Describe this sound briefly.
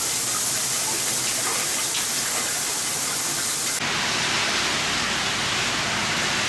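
Steady hiss of falling rain and wet snow, with faint scattered ticks.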